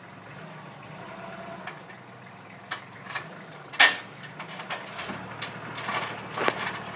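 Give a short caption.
Compact tractor engine running steadily while its front loader handles a plow.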